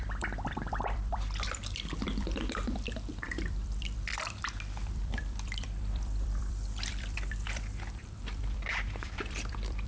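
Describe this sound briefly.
Large soaked sponge being squeezed and squished by rubber-gloved hands in a tub of soapy water: wet squelching, sloshing and dripping, with scattered small pops and crackles from the foam, over a steady low hum.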